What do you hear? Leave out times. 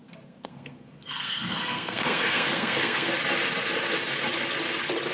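Commercial flushometer flush valves flushing.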